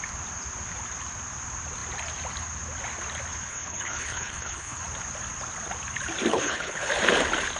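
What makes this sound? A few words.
wading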